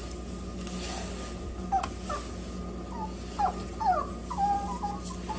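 A dog whimpering: a string of short, high whines that slide up and down in pitch, starting about two seconds in and stopping shortly before the end.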